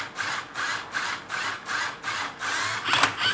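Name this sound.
robot motor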